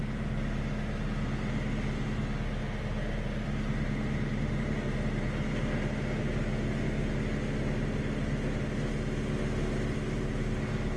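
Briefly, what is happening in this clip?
Tractor engine and a PTO-driven Kuhn Primor straw chopper running together at a steady speed, a constant drone with a faint high whine, heard from inside the tractor cab.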